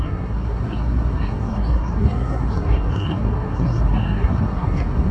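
Male common blackbird singing quietly: scattered short, high chirps and brief whistled notes of many different shapes, which sound like several different birds. A steady low rumble runs underneath.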